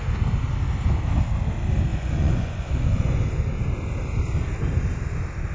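Wind buffeting the microphone, a gusty rumble, over lake surf breaking and washing up the shore.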